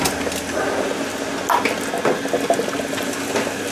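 Water at a soft boil in a canning pot, bubbling gently around glass jars on the rack, with one sharp click about one and a half seconds in.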